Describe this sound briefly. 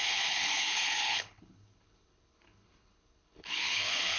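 Milwaukee cordless drill pre-drilling pilot holes through a door hinge into wood.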